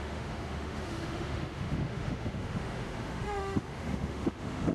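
Engines of a line of classic cars running as they roll slowly past at low speed: a steady low rumble, with a few sharper bursts in the last two seconds.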